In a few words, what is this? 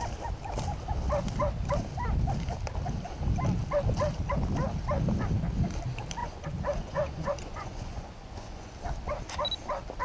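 animal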